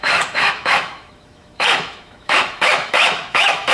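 Short rasping strokes of a drill bit cutting metal, about three a second in two runs with a pause of about a second between them, as a hole is opened up in a 4L80e transmission part for a Transgo shift kit.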